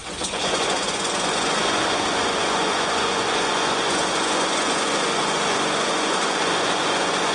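Honda push mower's single-cylinder engine pull-started, catching within about a second and then running steadily at speed on a new, clean air filter. It gets a little louder about six and a half seconds in.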